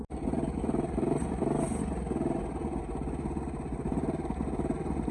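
Royal Enfield motorcycle engine running under way, a steady rapid beat from the exhaust, with a momentary dropout just after the start.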